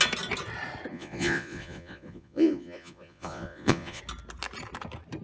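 Light metal clinks and sharp clicks from a cotter pin and brake linkage rattling as a copper wire tied to the pin is tugged, with one louder click about four seconds in. A short vocal sound comes about halfway through.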